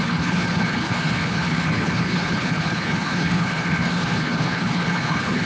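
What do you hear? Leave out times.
Steady room hum and hiss, unchanging, with a low hum and a few faint high whining tones over it.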